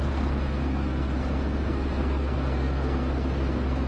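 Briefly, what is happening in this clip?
Excavator's diesel engine running steadily under digging and loading work, a deep even hum.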